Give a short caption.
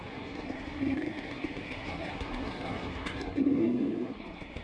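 Dirt bike engine under way, the throttle opened and closed again and again so the revs keep climbing and dropping.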